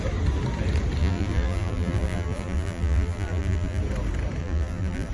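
Inside an R68A New York subway car running through a tunnel: a steady, loud rumble of the train in motion, heaviest in the low end.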